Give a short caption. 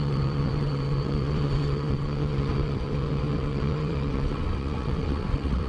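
Yamaha FJ-09's inline three-cylinder engine running at a steady cruise, heard from the rider's helmet.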